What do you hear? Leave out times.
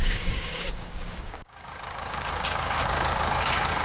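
Rushing wind and propeller noise from an FPV drone coming in to land. This cuts off sharply.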